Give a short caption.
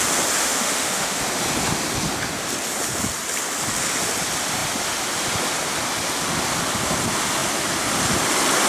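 Sea surf: small waves breaking and washing in the shallows, with wind buffeting the microphone.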